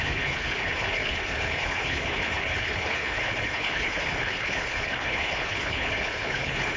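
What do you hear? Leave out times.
Steady rain falling, with scattered drips ticking.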